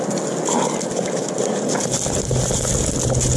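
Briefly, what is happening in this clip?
A black Labrador splashing into river water.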